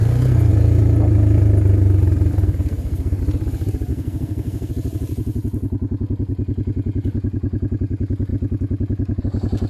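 Honda ATV engine running along a trail. About two and a half seconds in it drops to a slow, lumpy idle where each firing pulse can be heard, then revs back up near the end.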